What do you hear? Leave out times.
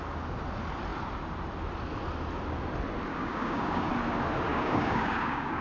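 Road traffic at an intersection: cars passing one after another, each rising and fading, over a constant low rumble.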